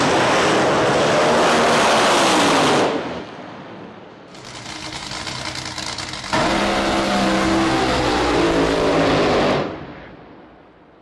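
Top Fuel dragster's supercharged, nitromethane-burning Hemi V8 at full throttle in two very loud blasts of about three seconds each, a few seconds apart, with a lower engine noise between them. The sound dies away near the end.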